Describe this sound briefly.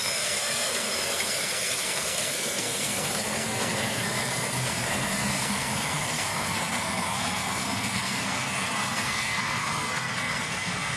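Cessna CitationJet CJ1's twin Williams FJ44 turbofans whining steadily as the jet rolls past on the ground.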